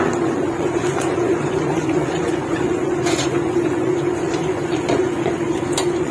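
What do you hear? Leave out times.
A slotted metal spatula knocking and scraping against a large metal pot now and then while torn flatbread is stirred into a stew, over a steady low hum.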